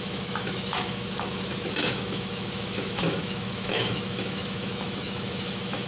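Wooden spatula scraping and knocking against a non-stick pan as mashed potato is stirred and pressed, in irregular strokes about once a second, over a steady low hum.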